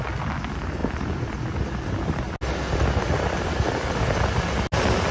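Wind buffeting a microphone held out of the window of a moving truck, over steady road and engine rumble. The sound cuts out for an instant twice.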